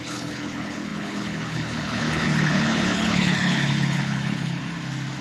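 A motor vehicle passing on the wet road: engine hum and tyre hiss on wet asphalt swell to a peak in the middle and fade away, over steady rain.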